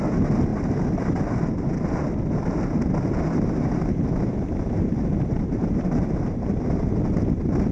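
Wind buffeting the microphone of a camera mounted on the outside of a moving car: a steady low rumble of wind mixed with road noise.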